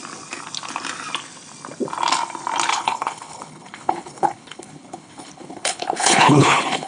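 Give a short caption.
Close-miked eating sounds: sipping a drink through a straw and licking fingers, with scattered light clinks of a glass jar and dishes.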